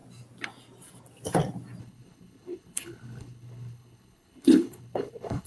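Small handling and drinking noises from a mug: sips with scattered clicks and knocks, the loudest a sharp knock just under four and a half seconds in, followed by a few more quick ones.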